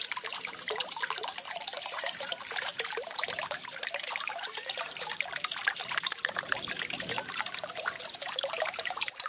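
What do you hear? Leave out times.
Water trickling and splashing steadily as it pours from bamboo pipes onto small turning bamboo water wheels and falls into a shallow pool.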